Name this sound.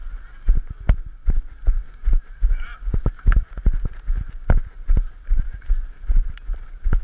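footsteps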